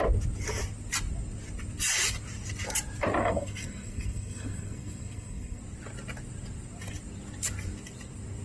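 Blue painter's tape being pulled off the roll and torn into strips: a few short rips, the longest and loudest about two seconds in, with quieter handling of the tape between them.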